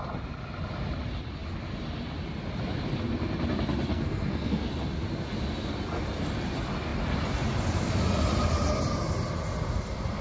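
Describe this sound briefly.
Intercity passenger train passing at speed, its wheels clattering over the rails.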